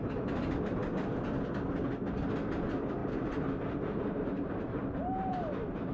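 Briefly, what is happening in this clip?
Roller coaster train being hauled up a steep lift hill: a steady, dense mechanical rattle from the lift, with brief squeaks a few times.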